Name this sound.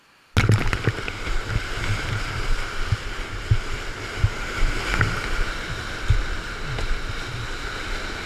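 river rapids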